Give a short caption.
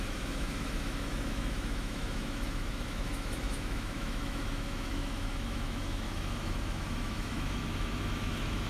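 A roadways bus running along at a steady pace, heard from inside the cabin: a constant engine hum with road and rattle noise.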